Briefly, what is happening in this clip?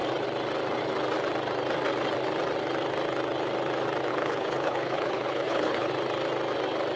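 Mini bike's small engine running at a steady, even speed while riding, with wind noise on the microphone over it.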